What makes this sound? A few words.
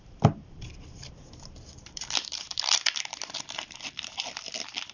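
booster pack wrapper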